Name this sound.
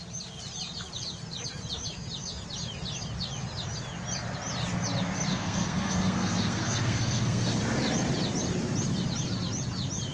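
chicken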